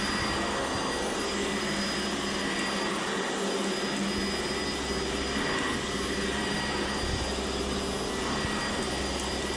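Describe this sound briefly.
Sanitaire SC679J commercial upright vacuum cleaner switched on.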